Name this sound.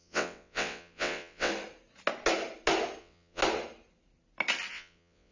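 hammer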